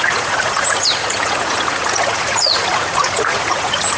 early evening in the swamp near Utena (Lithuania)